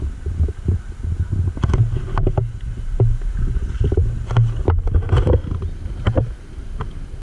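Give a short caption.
Irregular splashing of someone wading through shallow river water, over a steady low rumble.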